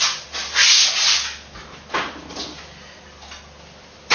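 A kitchen oven being opened and a glass baking dish put onto its metal rack: a few short scraping, clattering noises at the start and about a second in, then a loud, sudden scrape near the end.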